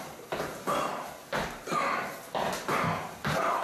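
A man throwing elbow strikes into the air while stepping in, with a sharp puff of breath and a shuffle of feet on each strike: about eight short, sharp sounds that fall in quick pairs about a second apart.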